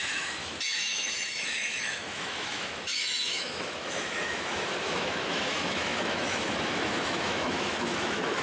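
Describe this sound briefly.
Freight train cars rolling past with a steady rumble of wheels on rail.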